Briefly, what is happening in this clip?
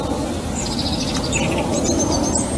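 Open-air lakeside ambience.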